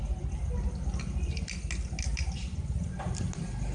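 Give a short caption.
Cats and kittens crunching dry kibble off a tiled floor.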